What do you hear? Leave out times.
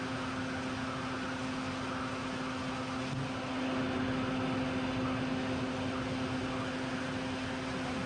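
Vacuum running steadily with a constant hum as its hose sucks up bald-faced hornets at the nest entrance.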